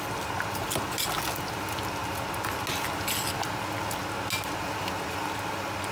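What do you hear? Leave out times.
Metal ladle clinking now and then against a stainless steel pot while stirring a thick curry, about seven sharp knocks spread unevenly.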